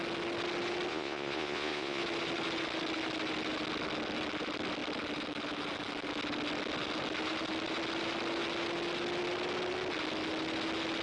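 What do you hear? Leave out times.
2015 Yamaha R3's 321 cc parallel-twin engine running hard at speed.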